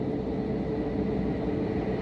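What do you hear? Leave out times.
Automatic car wash dryer blowers running, a loud steady rush of air with a hum, heard from inside the car.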